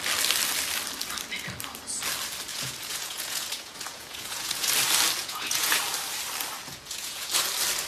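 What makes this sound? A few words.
plastic wrap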